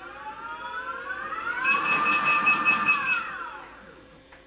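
Gotway Tesla electric unicycle's hub motor whining, rising in pitch as it speeds up, holding steady, then falling away as it slows. Through the middle, for about a second and a half, a rapid beeping sounds: the wheel's overspeed alarm.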